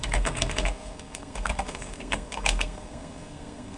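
Typing on a computer keyboard: runs of quick keystrokes with a short pause of about a second in the middle, over a faint low hum.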